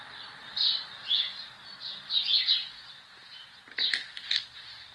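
Small birds chirping in short, irregular high notes, with a few light clicks about three and a half to four seconds in.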